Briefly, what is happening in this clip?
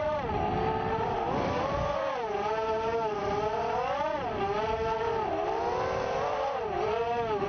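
FPV racing quadcopter's Cobra 2300KV brushless motors spinning 5045 bullnose propellers, a whine whose pitch keeps swooping up and down with the throttle. It is heard from the camera mounted on the quad itself.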